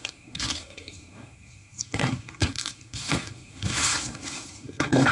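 Leather collar strips being handled and pressed flat on a work board: a string of short knocks, crinkles and rubs as the pieces are lined up, with one longer rub about four seconds in.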